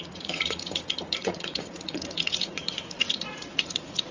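Desi ghee heating in a pressure cooker, sizzling with irregular small crackles and pops; whole cloves, cardamom and fennel seeds are dropped into the hot ghee near the end.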